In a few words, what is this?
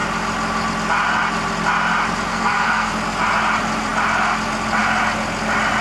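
front-end loader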